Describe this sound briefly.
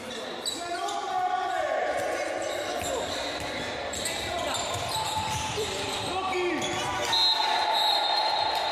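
Indoor handball play in a large, echoing sports hall: the ball bouncing and slapping on the court floor while players call out and shout to each other.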